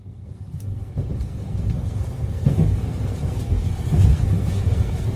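Steady low rumble of a 681 series limited express train heard from inside the passenger car, fading in at the start, with a few knocks.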